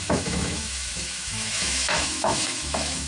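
Scallops, onion and garlic sizzling in oil in a non-stick frying pan while a spatula stirs and scrapes through them, with a few sharp knocks of the spatula on the pan, the loudest about one and a half seconds in.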